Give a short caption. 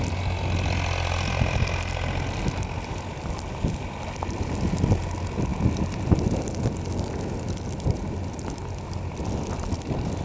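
Wind rushing over the microphone in a snowstorm, over a steady low engine drone from snow-clearing equipment.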